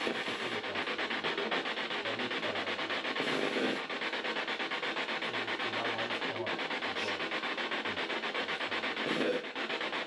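A continuous rasping noise with a fast, even flutter.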